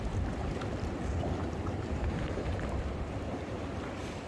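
Low, steady rumble of sea water with a few faint clicks.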